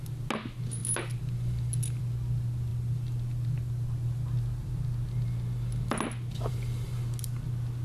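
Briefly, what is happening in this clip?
Steel mounting bolts clinking as they are handled and set down on a workbench.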